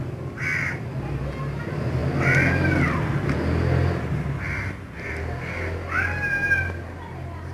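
About five short animal calls a second or so apart, each rising and then falling in pitch, the longest near the end, over a steady low hum.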